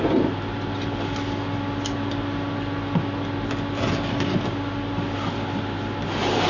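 A cardboard product box handled on a table: a soft knock just after the start and a couple of faint taps, then a longer rubbing scrape of cardboard near the end, over a faint steady hum.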